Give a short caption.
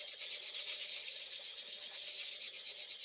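A round sharpening stone rubbed in quick, continuous strokes along the steel blade of a drawknife, a rasping hiss as the edge is honed.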